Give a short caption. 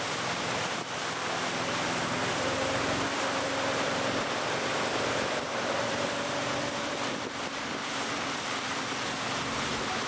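Motorboat towing a water skier at speed: a steady engine hum under the loud rush of the wake and wind buffeting the microphone.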